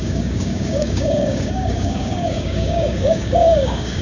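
Several spotted doves cooing over one another, a steady run of short, arched, low coos with no pause.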